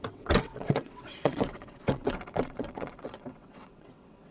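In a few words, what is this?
clicks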